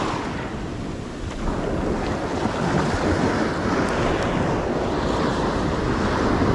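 Small surf breaking and washing up the beach at close range, a steady rushing wash, with wind buffeting the microphone.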